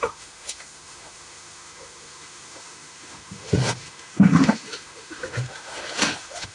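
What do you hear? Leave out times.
Cooking handling sounds: a spoon scraping and knocking in a metal cooking pot, and a plastic bag rustling in several short bursts, with a few sharp knocks.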